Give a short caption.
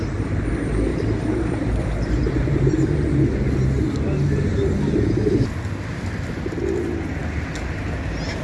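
Male feral rock pigeons cooing.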